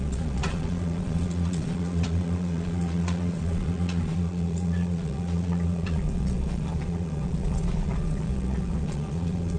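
Pasta water boiling in a large stainless-steel pot as metal tongs stir the pasta, with scattered light clicks of the tongs knocking against the pot, the sharpest right at the start; bacon sizzles in a frying pan alongside, over a steady low hum.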